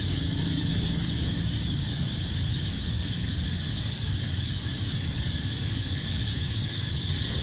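Steady high-pitched hiss with a low rumble underneath, unchanging throughout and with no distinct sounds: outdoor background noise.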